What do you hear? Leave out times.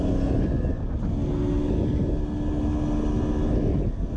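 Two-stroke enduro motorcycle engine heard from on board while riding.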